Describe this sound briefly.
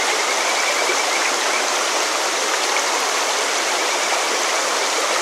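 Kajika frogs (Buergeria buergeri) singing over the steady rush of a mountain stream. They give high, clear whistled phrases, each a drawn-out trill that breaks into a run of short rising notes, in several bouts.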